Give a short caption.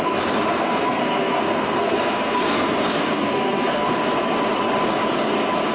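R188 subway car running at speed through a tunnel, heard from inside the car: a steady rumble and rush of wheels on rail, with a whine that comes and goes and a few sharp clacks.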